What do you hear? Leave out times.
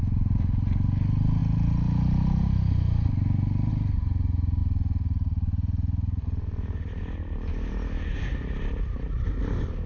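Single-cylinder four-stroke dual-sport motorcycle engine running while the bike is ridden over sand and gravel.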